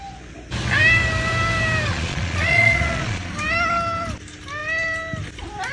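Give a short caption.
A domestic tabby cat meowing over and over.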